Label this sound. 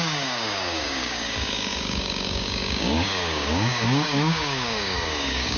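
chainsaw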